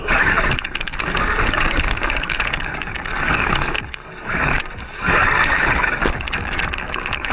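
Axial Yeti RC rock racer driving through grass, heard from a camera on the car: drivetrain noise and tyres running through the grass. The sound surges and drops several times, with brief lulls just after the start and around three and a half and four and a half seconds in.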